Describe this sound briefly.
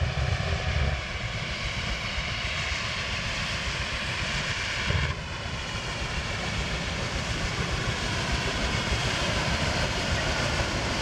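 Furka Oberalp rack steam locomotive F.O 4 approaching with its coaches, the exhaust and steam hiss growing steadily louder as it draws near.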